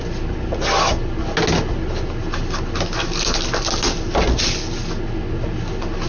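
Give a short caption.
Hands handling and opening a cardboard trading-card box: scattered short rubs, scrapes and taps of cardboard sliding and being set down on a table.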